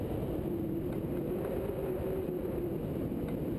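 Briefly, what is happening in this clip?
Loud, steady wind rush from the airflow over a wing-mounted camera's microphone on a hang glider in flight, with a steady hum running through it.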